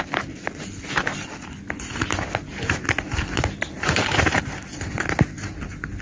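Cat toy on a wand being shaken and handled: faint crinkling rustles with irregular sharp clicks.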